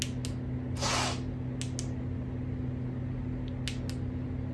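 Pairs of sharp clicks repeating about every two seconds, typical of the electric scooter's light flasher relay, over a steady low electrical hum. A short hiss comes about a second in.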